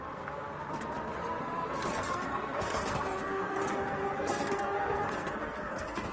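MEIGI three-wheel electric bike's motor whining as it accelerates, the whine rising slowly in pitch as speed climbs from about 10 to 19 mph. Scattered knocks and rattles come from riding over rough, cracked asphalt.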